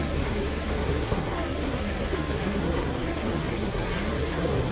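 Bajaj Dominar 400's single-cylinder engine running hard at high revs in fifth gear at about 140 km/h, with a steady engine note under heavy wind rush over the microphone.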